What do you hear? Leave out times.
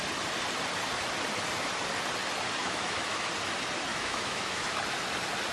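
Mountain stream and waterfall rushing over rocks, a steady, even rush of water.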